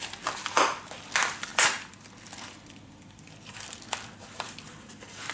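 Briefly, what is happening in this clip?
Yellow padded paper mailer envelope being torn open by hand: paper crinkling and tearing.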